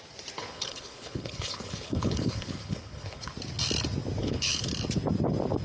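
Tennis ball bounced on a hard court before a serve: a run of short, irregular thuds that grows thickest near the end.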